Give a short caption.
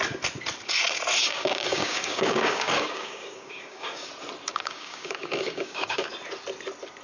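Cat shifting about inside a cardboard box: irregular scrapes, rustles and taps against the cardboard and floor.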